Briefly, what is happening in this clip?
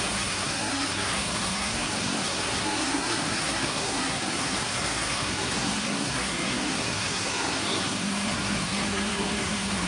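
Steady hum of running shop machinery.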